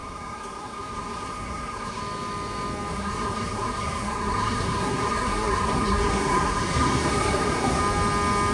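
Steady electrical hum made of several steady tones over low noise, growing gradually louder.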